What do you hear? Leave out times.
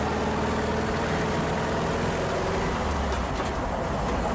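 1974 VW Thing's 1.6-litre air-cooled flat-four engine running steadily while the car drives down the road, heard from inside the cabin.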